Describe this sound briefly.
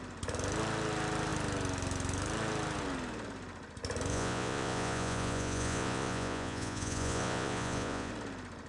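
Small push-mower engine running on starting fluid, surging.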